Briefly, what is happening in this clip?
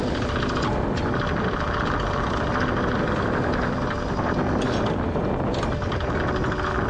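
Steady low rumble of wind buffeting the microphone aboard a small boat in choppy water.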